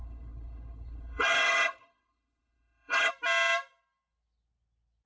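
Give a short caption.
Toyota Sienna car horn sounded with a Farbin compact air horn and the stock high-frequency horn together.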